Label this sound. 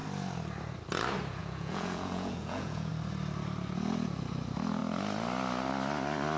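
dirt bike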